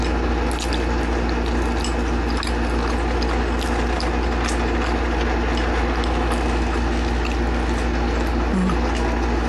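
People chewing dumplings, with soft wet mouth sounds and scattered light clicks of chopsticks against bowls and plates, over a steady low hum.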